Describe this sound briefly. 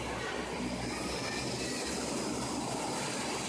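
Steady roar of a jet airliner's engines.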